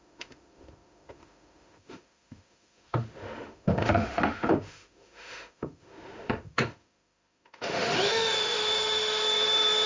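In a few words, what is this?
circular saw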